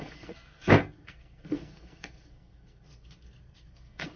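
Handling of a canvas messenger bag: a phone is dropped in and lands with a thump about a second in, followed by a few lighter clicks and rustles of the bag and its metal-tipped straps.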